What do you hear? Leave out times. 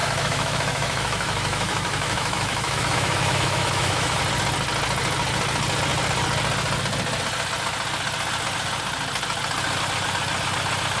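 Saab 9-3's Ecopower turbocharged four-cylinder engine running steadily at idle.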